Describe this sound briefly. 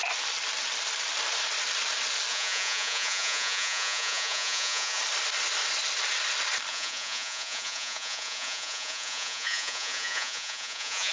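Vegetables, fish cakes and sausage sizzling steadily in a nonstick frying pan.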